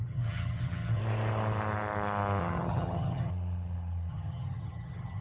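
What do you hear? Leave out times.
Grumman American Cheetah light plane making a low flyby.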